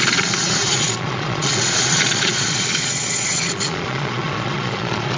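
Hand file rasping against a cast iron workpiece spinning in an Atlas metal lathe, rounding over its edge, in two long strokes with a short break about a second in. The file comes off about three and a half seconds in, leaving the lathe running with a steady gear hum and a few light clicks.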